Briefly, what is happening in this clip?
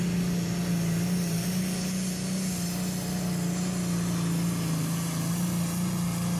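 Limited pro stock pulling tractor's diesel engine running flat out at a steady pitch while dragging a weight-transfer sled.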